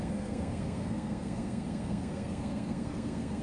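Steady low rumble of a moored ship's diesel engine running.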